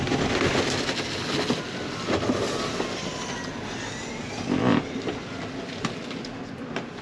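Pop-up roof of a camper cabin being pushed open by hand, its new canvas side walls rustling as they unfold, with a few knocks, the loudest about four and a half seconds in.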